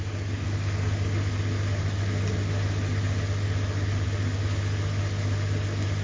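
Steady low hum with a faint even hiss: room background noise.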